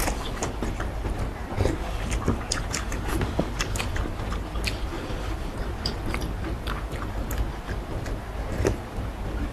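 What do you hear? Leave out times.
Close-miked eating sounds from two people slurping instant noodles in spicy broth and chewing.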